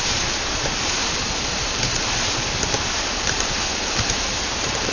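Keys of a Compaq Evo N400c laptop keyboard being typed: scattered single key clicks, a few at a time, over a steady background hiss.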